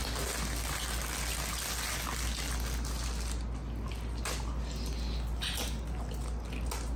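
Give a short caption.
A person eating chicken with bare hands, close to the microphone: biting, crunching and wet chewing.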